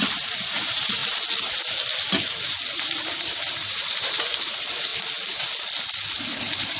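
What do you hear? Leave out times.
Sliced vegetables sizzling in hot oil in a kadai, stirred with a metal spoon that gives a few sharp scrapes and clicks against the pan.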